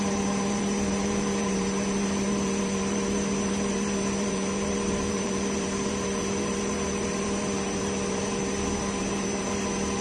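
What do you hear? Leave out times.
Multicam 5000 Series CNC router spindle running steadily while milling 3/4-inch aluminum plate with a 1/2-inch spiral O-flute bit. It makes an even hum with fainter higher whining tones that do not change.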